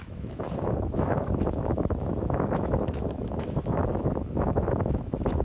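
Wind buffeting the microphone in a loud low rumble, with footsteps on gravel-covered wooden steps going down a staircase.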